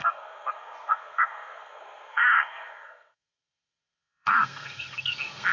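Black-throated loons giving short croaking calls: a few brief ones, then a louder, longer call about halfway through. After about a second of silence comes another loud call and a few fainter ones.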